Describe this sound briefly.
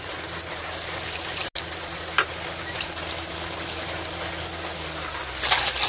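Water splashing and running as raw potato slices are rinsed and drained in a steel colander.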